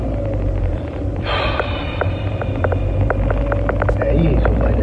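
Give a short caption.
Steady low road and engine rumble inside a moving car's cabin, with scattered light clicks and rattles.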